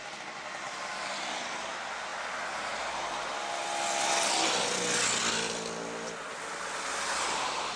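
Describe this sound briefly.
Motor scooters riding past one after another.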